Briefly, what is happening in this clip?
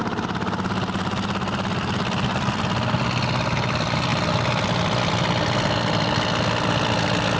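1953 Steyr 280 tractor's diesel engine running steadily while pulling a plow.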